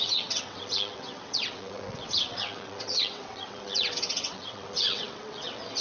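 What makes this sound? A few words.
songbird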